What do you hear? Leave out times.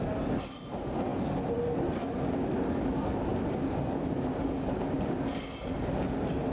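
Athens metro electric trains running through a station, one pulling out as another rolls in on the next track: a steady, loud rumble of wheels on rail with a low motor hum and thin high wheel squeal.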